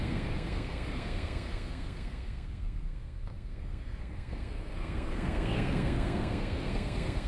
旗津區振興里, Kaoshiung City - Sound of the waves
In the beach, Sound of the waves